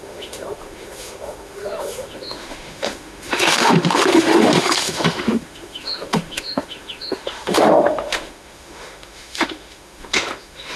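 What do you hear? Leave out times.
A shovel scraping and chopping through wet clay mix in a trough.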